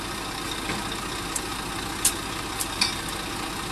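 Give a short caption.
Heavy diesel machinery, a truck and an excavator, idling steadily.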